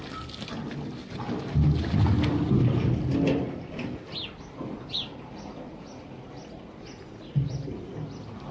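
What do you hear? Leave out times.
Small birds chirping, about ten short high chirps scattered throughout.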